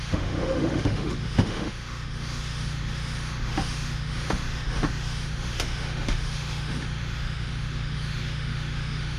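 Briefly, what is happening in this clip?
Steady low machine hum.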